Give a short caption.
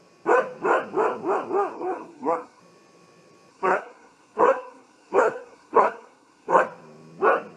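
Siberian husky barking an alarm.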